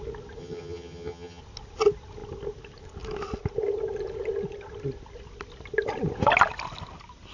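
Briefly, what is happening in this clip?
Underwater recording from a diving robot: a steady electric-motor hum, broken by short bursts of water noise.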